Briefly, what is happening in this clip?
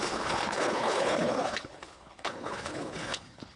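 Skateboard wheels rolling over rough concrete, with a few sharp clacks of the board hitting the ground.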